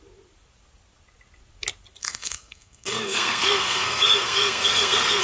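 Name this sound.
power drill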